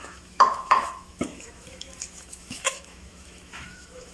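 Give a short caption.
A steel spoon scraping and clinking against a stainless steel bowl while stirring flour and water into a thin batter.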